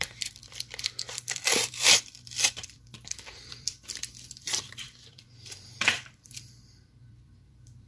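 A lollipop's plastic wrapping being torn open and crinkled by hand: a dense run of sharp rips and crackles over the first three seconds, then a few single crackles later on.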